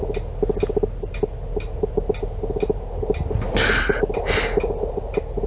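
Camera autofocus motor hunting, giving a rapid, irregular ticking picked up by the camera's own microphone. Two short breathy rushes of noise come about three and a half and four and a half seconds in.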